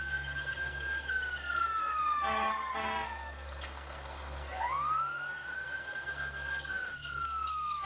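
Fire engine siren wailing in two slow cycles, each rising quickly, holding, then sliding slowly down. Near the end of each fall there is a short pitched blast, and a steady low vehicle rumble runs underneath.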